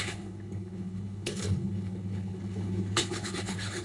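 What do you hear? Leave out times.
A metal spoon scraping and rubbing oil over a perforated aluminium steamer tray.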